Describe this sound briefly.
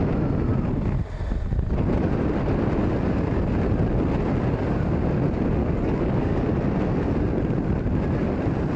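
Wind rushing over the action-camera microphone on a moving Honda CB500X motorcycle, with the bike's parallel-twin engine and road noise underneath.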